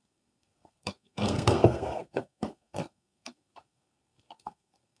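Hands handling a taped cardboard carton: a short scraping rustle about a second in, followed by a string of light taps and clicks on the box.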